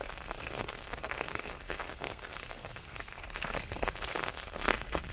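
Heavy rain falling, a dense, irregular patter of many close drop impacts.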